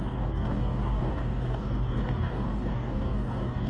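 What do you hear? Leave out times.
Truck engine and road noise heard inside the cab.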